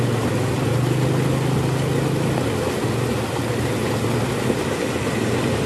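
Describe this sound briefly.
Fast water rushing and churning through a narrow irrigation channel: a steady, unbroken roar, heaviest in the low end.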